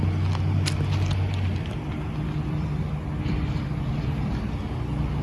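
An engine running with a steady low hum that steps up in pitch about one and a half seconds in; a brief sharp click about half a second in.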